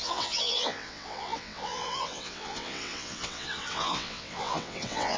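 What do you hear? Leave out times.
Langurs calling.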